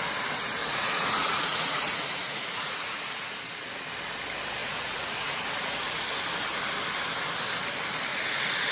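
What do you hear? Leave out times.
LEGO two-cylinder boxer vacuum engine running on a household vacuum cleaner's suction: a steady rushing hiss of air through the vacuum.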